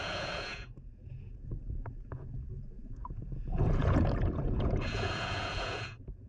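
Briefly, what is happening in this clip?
Diver breathing underwater through a scuba regulator: hissing breaths and gurgling, rumbling exhaust bubbles.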